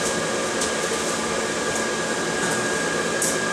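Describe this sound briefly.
Steady whooshing hum of the small electric blower fan that keeps an inflatable lawn ornament inflated.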